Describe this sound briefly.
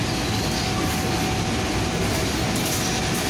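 Steady rumble inside a commuter train coach running along the track, with a few faint clicks here and there.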